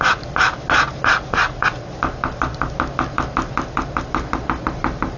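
Wide-tip ink pen rubbing in short strokes on paper as a dark area is filled in: about three strokes a second at first, quickening to about five a second after two seconds.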